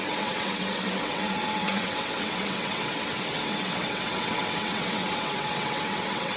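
Steady rushing air noise over a constant hum and a faint high whine, from the vacuum and air equipment of a V-process vacuum sand-moulding line.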